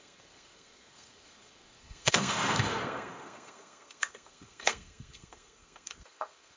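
A single shot from a Wänzl rifle in 14x33R, about two seconds in. The report echoes away over about a second and a half and is followed by a few sharp clicks.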